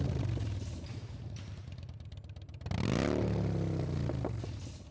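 Motorcycle engine sound cutting in suddenly with a deep, rhythmic rumble. It revs up about three seconds in, then fades away.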